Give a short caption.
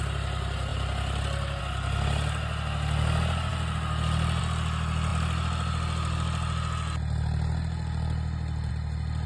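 John Deere 5055E tractor's diesel engine running, loud and steady.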